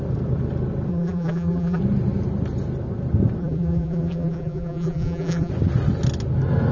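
Hyundai i40 diesel heard from inside the cabin while rolling slowly, the engine a steady low hum, with a few light ticks and creaks scattered through it.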